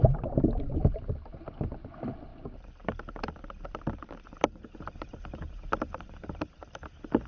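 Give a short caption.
Water sloshing around a submerged camera, with many sharp clicks and knocks.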